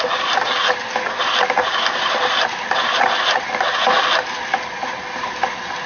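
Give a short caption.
An Electric Eel Wheel electric spinning wheel running, its motor turning the flyer and bobbin with a steady whir and an irregular clatter of clicks.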